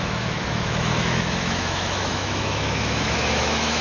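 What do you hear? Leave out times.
Car engines running as cars drive slowly past in queuing traffic, over a steady noisy outdoor background.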